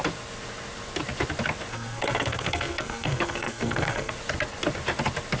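Typing on a computer keyboard: quick runs of keystrokes with short pauses between them, as words are typed into a spreadsheet.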